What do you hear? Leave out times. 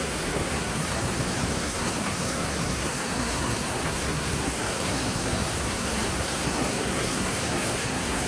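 Mikaeri Falls, a tall waterfall, pouring: a loud, steady roar of falling water.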